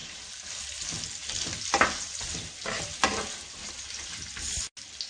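Carrot sticks and chopped onion sizzling as they fry in olive oil in a nonstick frying pan, a steady hiss. A wooden spatula stirs them, with about three brief louder scrapes.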